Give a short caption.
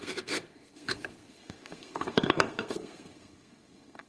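Hand chisel paring waste from a small wooden block: a series of short scraping cuts with pauses between, while a recess is cleaned back to the marking-gauge line.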